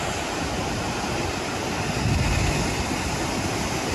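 Wind buffeting the microphone: a steady rushing noise with gusts of low rumble, the strongest about two seconds in.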